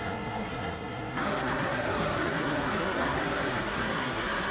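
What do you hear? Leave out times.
Electric ducted fan of a Freewing L-39 model jet whining steadily over a loud rush of air, the fan note dipping briefly now and then.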